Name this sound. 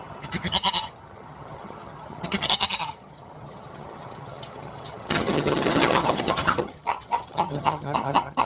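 chicken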